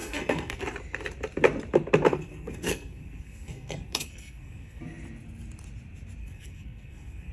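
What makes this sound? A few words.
handling objects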